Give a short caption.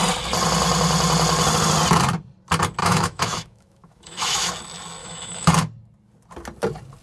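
Cordless drill driving self-tapping screws up into the underside of the van floor.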